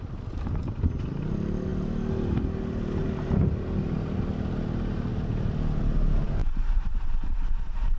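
An engine running, its pitch rising about one and a half seconds in, then a heavy low rumble building louder near the end.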